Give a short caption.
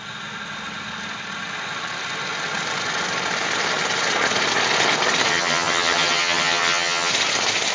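Water boiling against hot cast aluminum ingots quenched in a mold cavity, a sizzling, bubbling boil.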